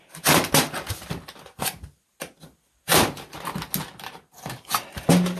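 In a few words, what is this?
knife on can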